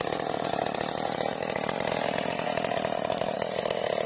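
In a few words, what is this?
chainsaw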